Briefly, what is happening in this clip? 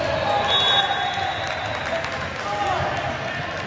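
Indoor volleyball match in a large echoing gym: players calling out and spectators chattering, with thuds of the ball being hit and short high sneaker squeaks on the court throughout.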